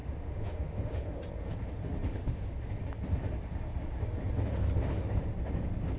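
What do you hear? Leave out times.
Express passenger train running at speed, heard from inside the coach.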